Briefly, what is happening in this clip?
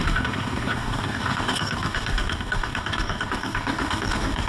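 Two-wheel walking tractor's single-cylinder diesel engine idling with a steady, rapid knocking chug.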